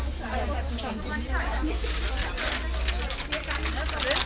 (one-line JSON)
{"title": "Poznan, Sobieskiego housing estate - produce market", "date": "2015-07-11 10:20:00", "description": "(binaural) walking around stalls. lots of customers shopping on a local market on Saturday morning. vendors touting their goods, joking with customers. you are hearing a lot of people talking with the influence of Poznan dialect. It's especially strong among the elderly. Very distinctive dialect and can be heard basically only in Poznan.", "latitude": "52.46", "longitude": "16.91", "altitude": "99", "timezone": "Europe/Warsaw"}